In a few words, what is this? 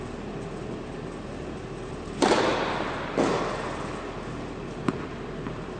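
tennis racket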